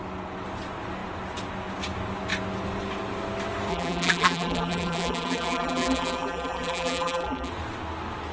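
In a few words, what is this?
car engine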